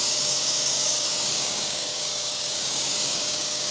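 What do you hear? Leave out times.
Kranzle 1152 TST pressure washer's jet spraying onto a car wheel and tyre, rinsing off wheel cleaner. It makes a continuous, steady hiss with a faint low hum underneath.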